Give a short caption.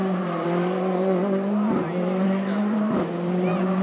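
Ford Fiesta rally car at full stage pace.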